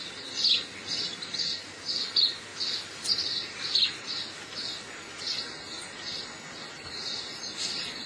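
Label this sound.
animal calls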